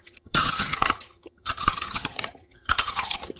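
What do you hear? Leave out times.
Crisp plastic crackling in a dozen or so short bursts, growing sparser, as a clear plastic clamshell of cherry tomatoes is handled and opened.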